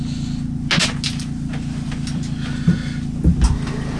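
Several sharp knocks and clunks, the loudest about half a second in and a cluster near the end, over a steady low hum.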